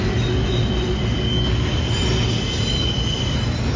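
Freight train of autorack cars rolling past close by with a steady low rumble. A high-pitched wheel squeal sets in about half a second in and dies away shortly before the end.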